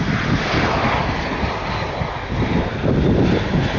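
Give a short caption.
Airbus A319 airliner's twin jet engines during landing: a loud, steady rumble with a faint high whine.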